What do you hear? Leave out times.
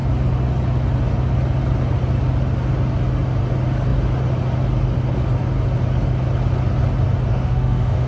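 1980 Mercedes-Benz 300SD's five-cylinder turbo diesel engine running steadily, with no change in speed.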